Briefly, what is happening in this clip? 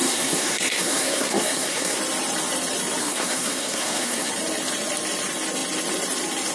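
Kitchen knife chopping almonds over a small steel bowl: scattered light clicks and taps of the blade, over a steady hiss.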